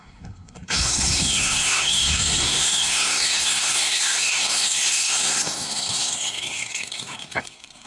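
Handheld electric saw cutting through a plywood sheet. It starts abruptly about a second in with a loud, steady cutting noise, then drops away after about five seconds and winds down, with a single sharp click near the end.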